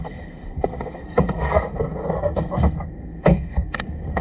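Scattered clicks and knocks from hands handling a Diamond GZV-6000 switch-mode power supply and pulling down its hinged front-panel flap. The loudest knock comes about three and a half seconds in and a sharp click follows just after, over a faint steady high tone.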